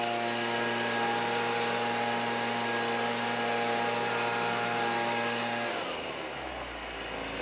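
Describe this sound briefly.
Echo PB-2620 handheld leaf blower's two-stroke engine running after a cold start. It runs at higher revs.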